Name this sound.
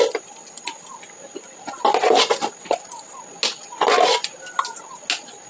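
scraping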